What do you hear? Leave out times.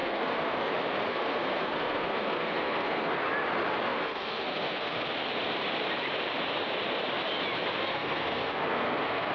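Shallow river rapids rushing over rocks.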